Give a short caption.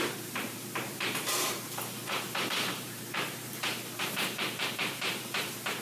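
Chalk writing on a chalkboard: quick runs of taps and short scratches as letters are written, with brief pauses between the runs.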